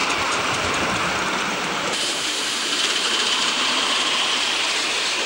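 Ride-on miniature live-steam train's loaded passenger cars rolling past close by on the elevated track, a steady rushing wheel-on-rail noise that grows brighter about two seconds in.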